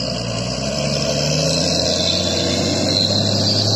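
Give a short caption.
Wheel loader's diesel engine revving up and down as it works. The sound sags.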